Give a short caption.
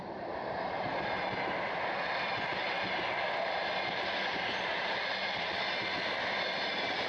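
Passenger train coaches rolling past at speed: a steady rush and rumble of wheels on rails.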